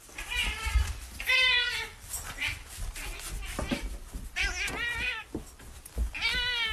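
Domestic cat meowing repeatedly: a series of drawn-out, wavering meows, the last two the longest, as it demands food.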